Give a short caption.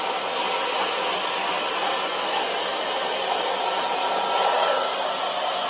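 A hair dryer blowing steadily.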